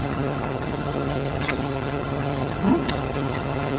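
Steady low hum of a restaurant dining room, with faint ticks of people eating from metal trays. A short rising sound just under three seconds in is the loudest moment.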